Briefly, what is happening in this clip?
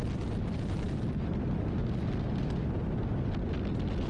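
Wind rushing and buffeting over the microphone of a camera mounted outside a light aircraft in flight. It is a steady, loud, low rumble with no breaks, and the airplane's engine noise is likely blended into it.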